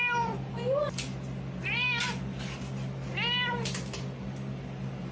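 Domestic cat meowing repeatedly: about four drawn-out meows that rise and fall in pitch, roughly a second and a half apart, with a short upward chirp about a second in. A steady low hum sits underneath.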